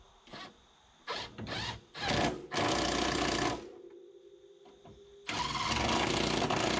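Impact wrench run in a few short blips, then in two longer runs of about one and about two seconds.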